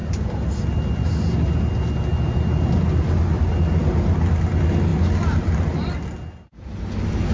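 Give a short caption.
Heard from inside the cab, a Volvo multi-axle coach's engine runs steadily.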